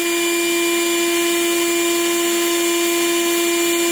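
Small shop vac running steadily with an even whine, pulling vacuum through an engine's intake manifold and port.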